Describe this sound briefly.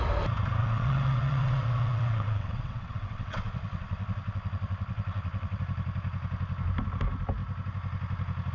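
Motorcycle engine and wind noise while riding.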